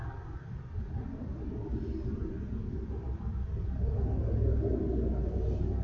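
A low rumble that grows a little louder in the second half.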